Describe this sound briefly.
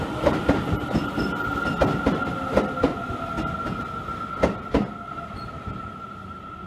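Electric commuter trains passing close by, one of them a Seibu 30000 series, their wheels clattering rapidly over rail joints and points.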